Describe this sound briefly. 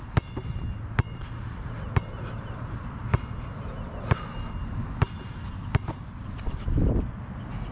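Molten BG3800 basketball bouncing on an outdoor court.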